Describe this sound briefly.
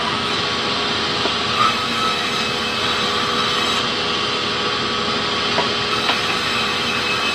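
Sawmill band saw running steadily and ripping a hardwood log into boards, with a few short knocks scattered through.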